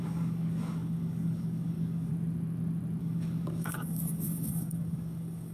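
A steady low hum in a small room. About three and a half seconds in, a brief cluster of clicks and rustles comes from the camera being handled and picked up.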